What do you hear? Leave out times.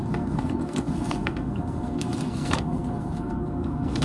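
Irregular crackling and clicking of food wrapping being handled and opened.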